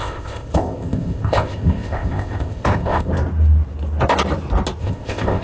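Scattered light clinks, knocks and scrapes of a wrench and gloved hands handling a rusty steel fuel line where it passes through the cab floor grommet.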